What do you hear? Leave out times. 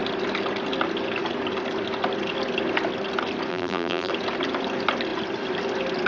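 Sodium hypochlorite solution pouring in a thin, steady stream from a glass beaker into a plastic bucket of effluent, over a steady machine hum.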